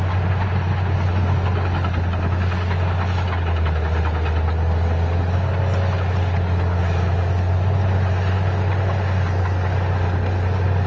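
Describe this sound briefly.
Caterpillar D5K2 bulldozer's four-cylinder diesel engine running steadily under load while pushing dirt.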